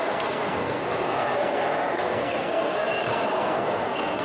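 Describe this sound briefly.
Badminton rackets striking shuttlecocks, frequent sharp clicks echoing through a large sports hall over steady background chatter of many players.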